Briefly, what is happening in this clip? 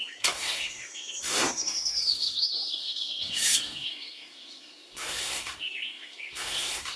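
Small metal hand trowel digging and scraping damp sand in repeated short strokes, while birds chirp in quick runs of falling notes.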